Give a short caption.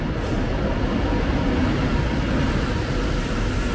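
Double-deck TGV high-speed train arriving and rolling past along the platform. Its wheels and running gear make a steady rumble that grows louder as it comes alongside, with two short clicks early on and a brief high hiss later.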